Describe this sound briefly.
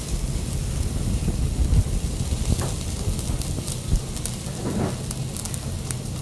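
Wagyu steak, onion slices and shiitake mushrooms sizzling on a wire grill over a tabletop charcoal brazier, a steady hiss full of small crackles and pops.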